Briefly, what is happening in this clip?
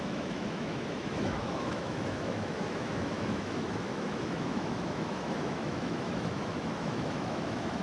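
Steady rush of river water, a constant even roar of flowing current.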